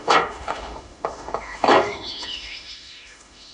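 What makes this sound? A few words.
birds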